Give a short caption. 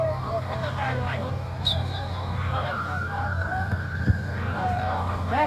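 Players calling and shouting to each other across an open soccer pitch, distant and indistinct, over a steady low hum. The calls come in scattered bursts throughout.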